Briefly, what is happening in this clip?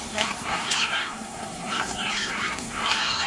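Male Eclectus parrot chattering close to the microphone: a continuous run of short, rapid squeaky calls.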